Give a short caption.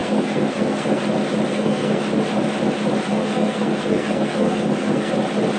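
A boat's engine droning steadily over the hiss of water spraying and rushing along the hull as the boat moves.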